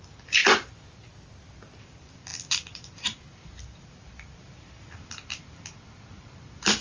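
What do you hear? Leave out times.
Purple slime being poked and pressed by fingers, giving a few short, sharp pops and clicks as air is forced out of the holes.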